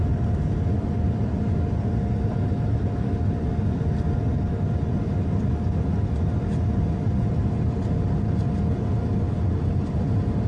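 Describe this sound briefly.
Boeing 787-9 cabin noise during the climb after takeoff, heard from a window seat beside the wing: the steady roar of its GE GEnx-1B turbofans and rushing air.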